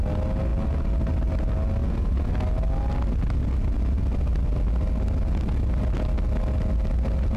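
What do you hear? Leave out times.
Subaru EJ22 flat-four engine in a converted VW Type 2 bus, heard from inside the cab while cruising at highway speed: a steady engine drone over heavy road and wind rumble.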